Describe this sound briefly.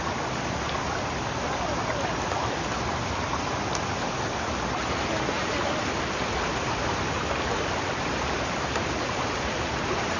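Steady, even rushing noise.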